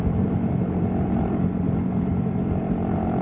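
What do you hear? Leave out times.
Yamaha XSR155's single-cylinder engine running under way, with wind noise on the helmet-mounted microphone.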